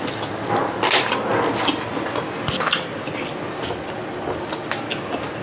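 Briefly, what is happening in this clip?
Chewing and biting of grilled skewered street food (pork barbecue, chicken intestine, chicken feet): irregular sharp mouth clicks and smacks.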